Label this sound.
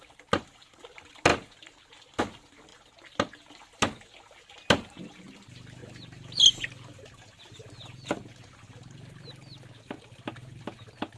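knocking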